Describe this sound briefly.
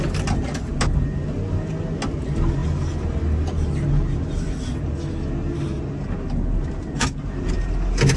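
Komatsu wheel loader's diesel engine running steadily, with several sharp knocks and clanks.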